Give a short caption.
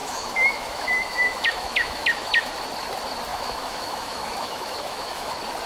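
A wren calling in five short bursts of rapid, repeated chattering notes. They sound over the steady rush of flowing river water, with a faint steady high whine behind them.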